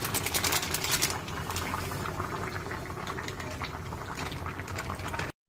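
Chicken stew boiling in a pan, with a dense crackle of small bubbling pops that is stronger for about the first second and softer after. The sound cuts out briefly near the end.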